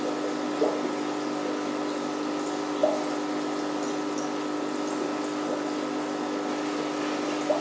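Aquarium running: a steady hum from its pump, with water trickling and bubbling. A few short bubble plops come about a second in, at about three seconds and near the end.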